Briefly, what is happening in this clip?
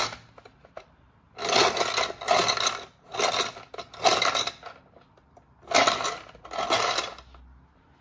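Small hard plastic toy parts being handled.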